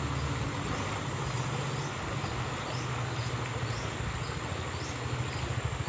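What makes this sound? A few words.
insect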